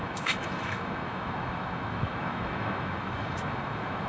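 A smartphone dropping into swimming-pool water: one short, sharp plop about half a second in, over a faint steady outdoor hiss.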